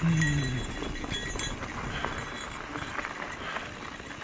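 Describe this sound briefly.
Mountain bike ridden along a dirt singletrack: tyres rolling over dirt and roots, with steady small clicks and rattles from the bike.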